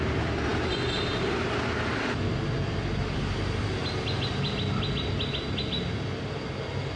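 A rushing noise grows louder for a couple of seconds, then cuts off abruptly. A few seconds later a bird gives a quick run of about ten short, high chirps, roughly five a second.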